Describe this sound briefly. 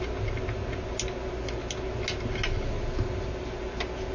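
Small, scattered clicks and taps of a screwdriver, screw and washer against a record player's tonearm head as the cartridge mounting screw is fitted, over a steady hum.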